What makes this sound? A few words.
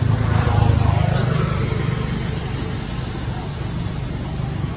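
road traffic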